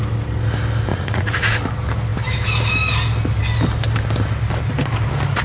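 A rooster crowing once, about halfway through, over a steady low hum. A few sharp clicks follow near the end.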